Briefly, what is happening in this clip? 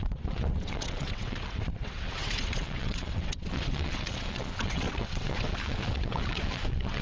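Gusty wind buffeting the microphone, with choppy water lapping around a kayak.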